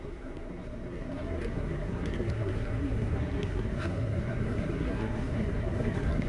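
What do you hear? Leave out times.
Mercedes-Benz Citaro Facelift city bus engine idling with the bus at a standstill, a steady low rumble.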